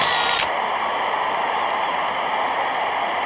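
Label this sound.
clicks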